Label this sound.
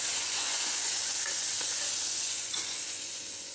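sizzling oil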